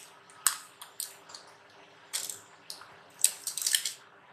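Handling noise from thin earphone cables and small plastic connectors: irregular short rustles and scrapes as the Sennheiser IE 100 Pro earpieces are pulled off their neckband cable. The busiest stretch is about three and a half seconds in.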